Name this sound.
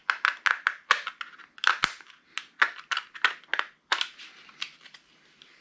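circuit board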